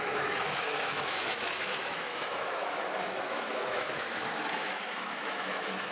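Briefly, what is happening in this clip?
Home-built On30 model tram running along the layout's track, its small electric motor whirring and its wheels rattling on the rails, growing louder and softer several times as it moves nearer and farther.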